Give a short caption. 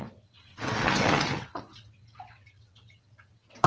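Water splashing and sloshing in a bucket as catfish are rinsed by hand, in short bursts.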